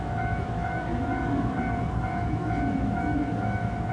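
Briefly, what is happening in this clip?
Steady electrical whine in several held high tones, one of them pulsing on and off, over a low rumble.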